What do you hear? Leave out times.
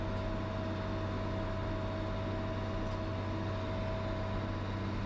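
Old Ford farm tractor's diesel engine running steadily under way, heard from inside the cab.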